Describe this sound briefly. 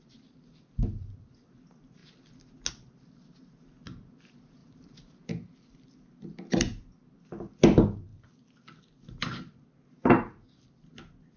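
Scattered, irregular metal clicks and knocks as a Husqvarna TE150 front brake caliper is handled and its pad pin, clip and brake pads are worked out with needle-nose pliers.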